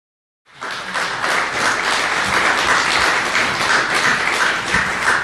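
Audience applauding, many hands clapping together; it begins suddenly about half a second in after silence.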